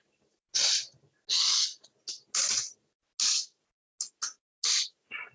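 Computer keyboard keystrokes and mouse clicks: a string of short, separate clicky bursts, roughly one a second, with a couple of very quick clicks near the end, as values are typed into the drawing software.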